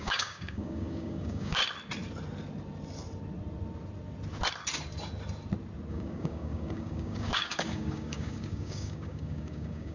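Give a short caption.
A baseball bat hitting balls in a batting cage.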